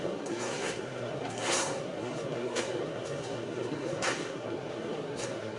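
Scattered knocks, clicks and rustles of hand work on a car engine in its engine bay, with one sharp knock about four seconds in. A steady hum sits underneath.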